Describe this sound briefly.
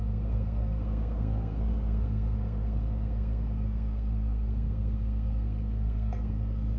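A steady low mechanical hum with a faint constant higher tone above it, unchanging throughout.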